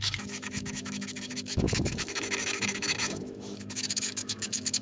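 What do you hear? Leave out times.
Hand-scraping old gasket residue off the metal gasket surface of the Land Cruiser's water pump housing.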